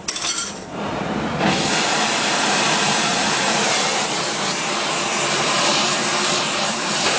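A gas torch running with a steady hiss that starts about one and a half seconds in, after a few knocks, as the flame heats the part up toward brazing temperature.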